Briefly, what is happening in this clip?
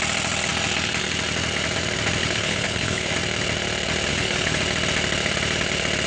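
O.S. FS-26S four-stroke glow engine of a 1/12th scale live diesel locomotive, running steadily.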